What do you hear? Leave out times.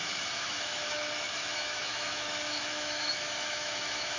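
CNC router spindle cutting a floral relief into a wooden door panel.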